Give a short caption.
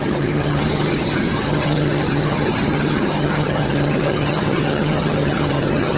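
Automatic spray painting line running: a steady machine hum from the conveyor and booth equipment.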